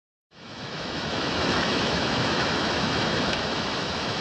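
Whitewater rapids pouring over rock ledges: a loud, steady rushing that fades in about half a second in.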